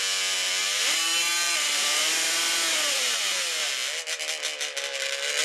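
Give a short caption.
Two-stroke twin engines of Banshee-powered drag trikes revving hard, with the pitch climbing and dropping again and again as the rear tire is spun in a smoky burnout.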